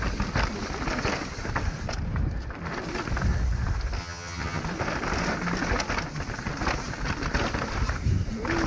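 Mountain bike riding fast down a rough trail, heard from a camera on the rider: a steady crunching hiss of tyres on loose rock and dirt with clatters from the bike, and a heavy low rumble that swells and fades.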